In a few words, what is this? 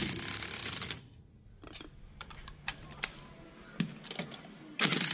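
power driver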